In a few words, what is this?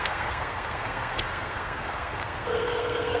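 ringback tone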